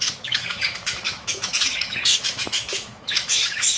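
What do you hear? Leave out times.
Budgerigars chattering and squawking in bursts.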